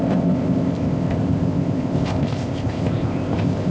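Steady low background hum in the room, with faint rustling and a soft tap about three and a half seconds in as books are handled at the desk.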